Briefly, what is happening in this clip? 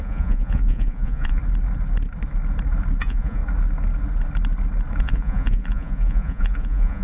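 Mountain bike riding over a rough dirt trail, heard from a camera mounted on the bike or rider: a steady low rumble of wind and rolling tyres with constant small clicks and rattles as the bike jolts over rocks.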